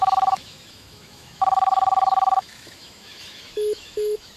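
Telephone ringback tone of an unanswered phone call: a steady two-note tone that sounds for about a second, twice, with a second's gap between. About three and a half seconds in it gives way to short, lower beeps, about three a second, as the call fails to connect.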